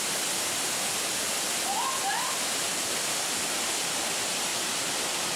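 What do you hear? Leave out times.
Waterfall rushing loudly and steadily, falling water splashing into its plunge pool.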